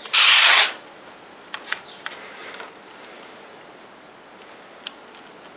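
A brief, loud breathy rush of noise about half a second in, then a few faint, sharp plastic clicks and taps as a McFarlane Spawn action figure is picked up and handled.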